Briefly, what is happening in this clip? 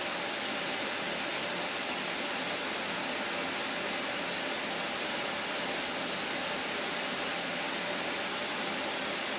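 CNC machining centre semi-roughing tough-pitch copper with a 3 mm carbide end mill turning at 5,300 rpm: a steady hiss with a faint hum underneath.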